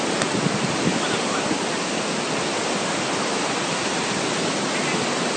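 Steady rushing noise of surf and wind.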